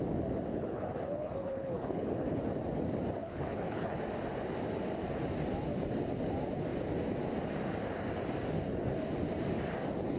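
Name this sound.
wind noise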